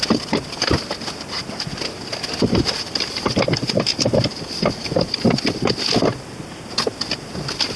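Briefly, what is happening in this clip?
Ambrosia (wormy) maple end-grain strips knocking and clacking against one another and the clamp bars as they are shuffled and pushed into place by hand, in irregular taps. A faint steady high whine runs beneath.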